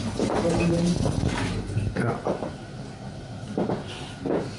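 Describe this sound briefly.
Kitchen handling sounds: scattered knocks and clinks of a spoon, a tin and dishes on a counter.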